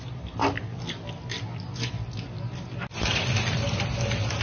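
A wooden spatula stirs and scrapes dry toasted rice grains in a metal wok, giving short scratchy scrapes. About three seconds in, a steady rushing hiss starts suddenly as coconut milk is poured into the wok.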